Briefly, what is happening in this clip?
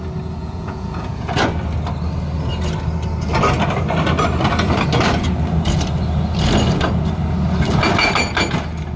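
Hydraulic rock breaker on a Tata Hitachi excavator hammering into large boulders over the steady running of the excavator's diesel engine. Irregular sharp knocks and clanks of chisel on stone come throughout.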